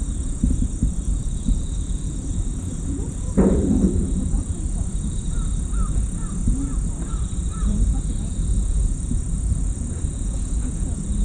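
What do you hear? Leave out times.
Outdoor ambience in grass: a steady high-pitched drone over a low rumble.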